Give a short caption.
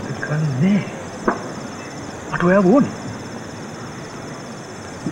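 A steady, high-pitched chorus of crickets runs throughout. Over it, a man and a woman speak a few short lines.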